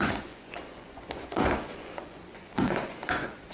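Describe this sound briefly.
A thin blade scraping and cutting along the edge of a hard clear plastic blister pack, making irregular scratches and clicks.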